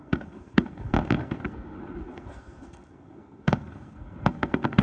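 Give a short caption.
Aerial fireworks shells bursting.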